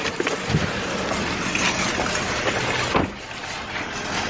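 Wind and handling noise on a handheld camera's microphone outdoors, with a few light knocks and one sharp thump about three seconds in.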